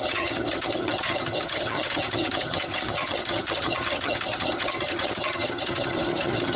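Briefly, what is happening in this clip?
High-pressure water pump running with a fast, steady mechanical clatter while it pressurises a plastic bottle.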